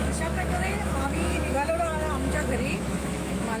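Auto-rickshaw engine running steadily while moving, a low even drone heard from inside the cab, with a woman talking over it.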